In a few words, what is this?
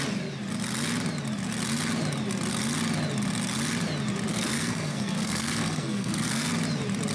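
tractor engine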